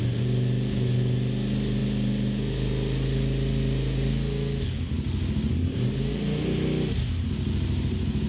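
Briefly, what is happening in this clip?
KTM 990 Supermoto's V-twin engine, fitted with an Akrapovič exhaust, running on the stand.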